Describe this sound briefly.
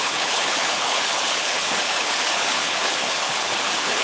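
Waterfall pouring down a rock face into a pool: a steady rush of falling water.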